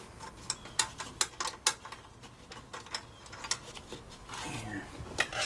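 A threaded cable fitting being screwed on and tightened down by hand: a string of irregular small clicks with rubbing, from metal parts turning against each other.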